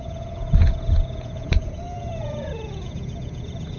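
A long, thin howl-like call holds one pitch, then wavers and slides downward about two seconds in, over a faint steady trill of night insects. A couple of low thumps and a click in the first two seconds.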